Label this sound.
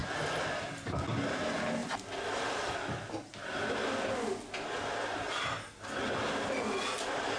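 rowing machine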